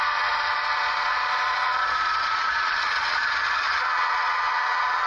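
Sound-equipped HO scale model of a BNSF GE diesel locomotive sounding its horn in long blasts, broken off about halfway through and again near the end, over a steady hiss of motor and running noise.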